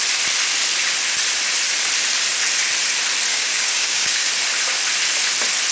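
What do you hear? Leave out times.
Steady sizzle of floured catfish pieces frying in hot oil, with a few faint ticks.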